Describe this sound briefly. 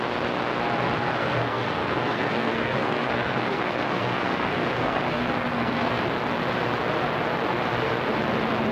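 CB radio receiver hissing with steady band static on channel 6 (27.025 MHz), squelch open between transmissions, with faint steady whistling tones coming and going under the hiss.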